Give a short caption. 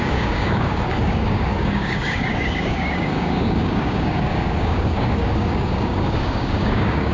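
Honda GX200 single-cylinder kart engine running steadily as the kart drives.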